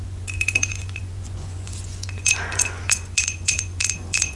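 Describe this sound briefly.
Long acrylic fingernails tapping fast on a ribbed glass candle jar, each tap ringing briefly, with a few longer scratching strokes along the glass.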